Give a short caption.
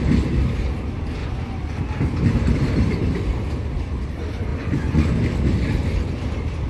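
Empty pulp freight train's container flatcars rolling past at speed.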